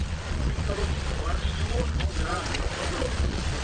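Wind buffeting the microphone, a steady low rumble, with faint voices of people talking in the crowd.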